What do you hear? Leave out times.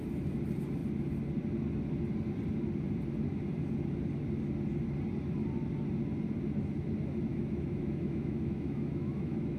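Airliner cabin noise while taxiing: a steady low hum of the aircraft's engines and rolling, heard from inside the cabin, with a few constant tones and no change in level throughout.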